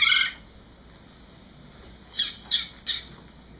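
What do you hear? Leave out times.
Recorded red-bellied woodpecker calls played through classroom speakers.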